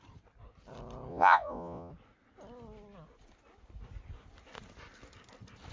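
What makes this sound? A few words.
dog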